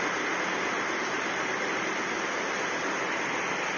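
Steady, loud running noise of sawmill machinery, an even roar with no distinct strokes or rhythm.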